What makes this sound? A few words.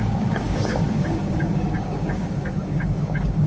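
truck engine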